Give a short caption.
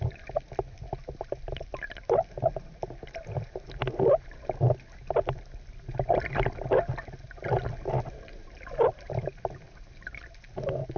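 Underwater sound picked up through a GoPro housing just below the surface: irregular gurgling and sloshing of water, with bubbles, over a steady low rumble.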